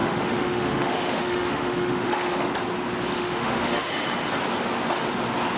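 Avocado packing-line machinery and conveyors running with a steady hum, under irregular clattering knocks from plastic crates and fruit being handled.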